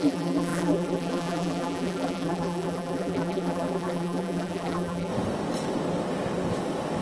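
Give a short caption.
Steady roar of a glassblowing glory hole's burner.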